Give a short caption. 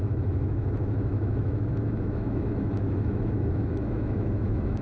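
A Diamond DA42's twin turbo-diesel engines and propellers drone steadily, heard inside the cabin during an instrument approach.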